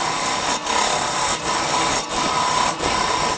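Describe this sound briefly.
Turning gouge cutting into a spinning wood blank on a Burt wood lathe: a continuous rasping scrape of shavings being peeled off, broken by many brief gaps as the cut catches and eases.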